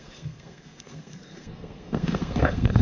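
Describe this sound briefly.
Rumbling, rustling noise right at a body-mounted camera's microphone, with many small knocks, as the angler works the reel.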